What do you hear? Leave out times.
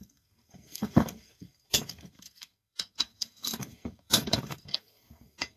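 Metal engine parts and hand tools being handled on a workbench.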